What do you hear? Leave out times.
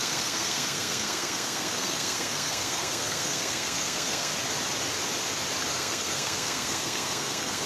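Steady rush of water from a mountain stream's waterfalls cascading over rocks.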